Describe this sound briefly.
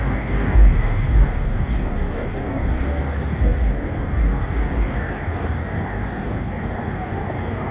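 Road traffic through an intersection: car and truck engines and tyre noise.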